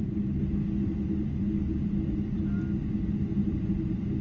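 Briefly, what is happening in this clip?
Airliner cabin noise while taxiing: a steady low rumble with an even drone from the jet engines at taxi power, heard from inside the cabin.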